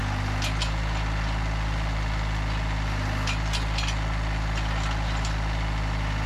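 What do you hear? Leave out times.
Massey Ferguson GC1725 compact tractor's diesel engine running steadily under load, driving a three-point PTO post-hole auger as it bores into clay soil.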